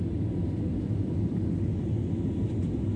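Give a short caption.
Steady low cabin noise of an Airbus A320-family airliner climbing after takeoff: jet engine and airflow noise heard from inside the passenger cabin.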